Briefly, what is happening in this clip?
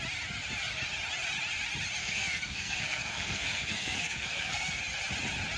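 Dense, unbroken chorus of screeching calls from a huge flock of flying animals overhead, with a low, uneven rumble underneath.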